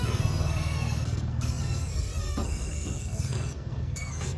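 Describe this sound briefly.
Insect buzzing with a wavering, gliding pitch that comes and goes, over a steady low hum.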